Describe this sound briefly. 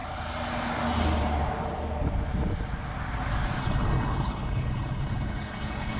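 Heavy tractor-trailer trucks passing close by, their engine and tyre noise swelling as they come past.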